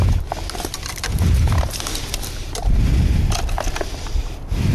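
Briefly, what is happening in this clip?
Footsteps crunching and snapping through dry twigs and forest litter.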